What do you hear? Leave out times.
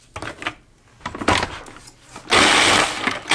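Food processor grinding Oreo cookies into crumbs.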